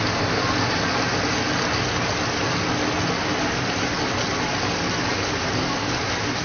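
Chicken, tomato and onion curry sizzling and simmering in a wok: a steady hiss, with a faint low hum beneath it.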